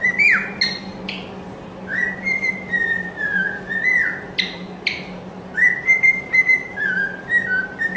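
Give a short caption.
Cockatiel whistling a warbling tune, with quick rising chirps between the phrases.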